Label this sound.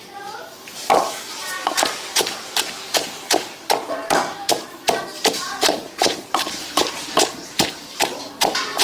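mortar and pestle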